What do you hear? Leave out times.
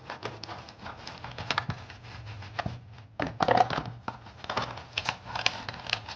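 Dishes being washed by hand in a stainless steel sink: plates, bowls and plastic containers knocking and clattering irregularly as they are handled and scrubbed.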